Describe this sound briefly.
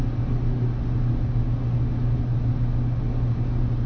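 A limited express electric train standing at a station, its onboard equipment giving a steady low hum.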